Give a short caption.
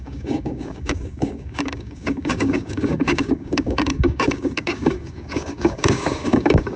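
A pry tool scraping and levering against the plastic housing and lens of a Ford F-350 tow mirror's marker light, with irregular clicks and sharp snaps as the broken lens's plastic tab is worked loose.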